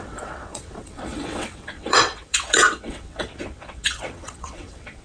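Close-up chewing of food, with small wet crackles and two sharper, louder crunches about two and three seconds in.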